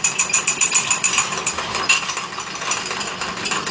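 Spoon beating instant coffee and sugar in a small ceramic cup, clinking rapidly against the cup's sides about seven times a second. The strokes are loudest for the first couple of seconds and then go softer.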